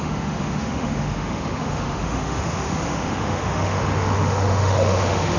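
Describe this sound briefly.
Road traffic noise with car engines idling and pulling away, among them a Porsche 981 Boxster's flat-six.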